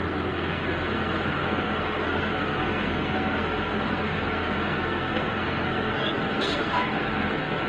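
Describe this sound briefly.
Wheeled excavator's diesel engine running steadily as the machine travels with a load of pipe in its bucket.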